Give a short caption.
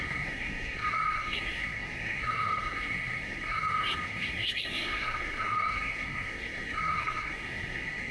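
Nature ambience: a steady high insect trill.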